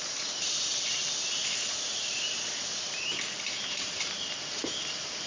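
Steady high-pitched insect chorus in woodland, with a few light clicks and knocks, the sharpest about five seconds in.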